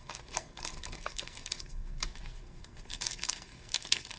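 Foil-faced bubble insulation and aluminium foil tape crinkling and crackling as hands wrap the tape around it and press it down. The crackles come quickly and irregularly throughout.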